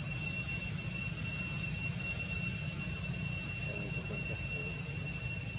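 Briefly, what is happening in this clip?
Steady high-pitched insect drone, cicada-like, over a low rumble.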